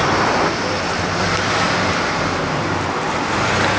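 Steady outdoor road-traffic noise: a constant even rush with a low hum beneath it.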